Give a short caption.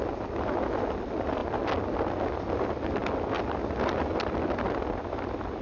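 Wind buffeting the microphone over the low rumble of a moving vehicle, with occasional clicks and knocks.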